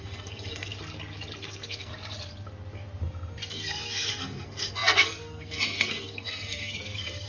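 Water poured from a glass into a steel kadhai of cooked masala gravy, then a spatula stirring and scraping around the pan in irregular strokes, loudest about four and a half seconds in.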